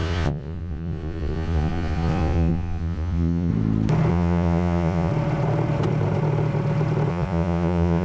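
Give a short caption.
1956 Case 300 tractor engine running steadily, pulling a moldboard plow.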